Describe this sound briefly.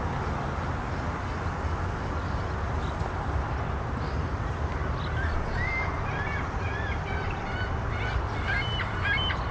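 Waterfowl honking.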